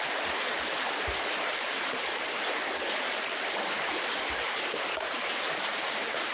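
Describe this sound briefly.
River water rushing over rocky rapids, a steady sound of running water, with a few short knocks from gear being set down on a mat.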